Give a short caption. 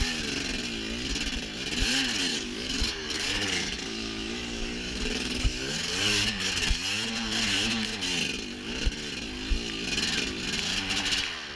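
Dirt bike engine revving up and down again and again as it is ridden over rough trail. A few sharp knocks break in along the way.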